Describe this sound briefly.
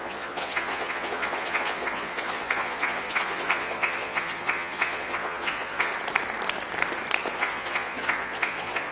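Audience applause, breaking out suddenly and going on steadily as dense clapping.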